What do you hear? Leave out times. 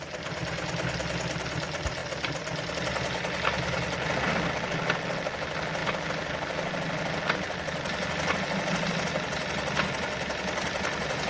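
Brother Pacesetter ZZ2-B702F sewing machine running steadily, sewing a short straight stitch through denim.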